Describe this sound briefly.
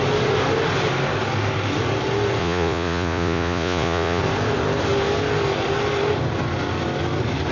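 A field of crate-engine dirt late model race cars running laps together. Their engines give a steady, dense drone whose pitch wavers as the cars go around the oval.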